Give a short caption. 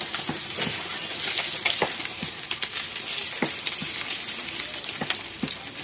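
Egg frying in oil on a flat pan over a gas burner: a steady sizzle with scattered sharp crackles and clicks.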